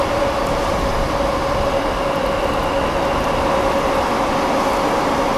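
Train crossing the railway bridge overhead: a steady low rumble with a held hum that does not rise or fall.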